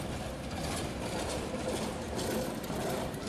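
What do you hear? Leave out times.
A tram passing close by across a track junction, its wheels rolling over the rail crossings with a steady rumble and a run of irregular clicks and knocks.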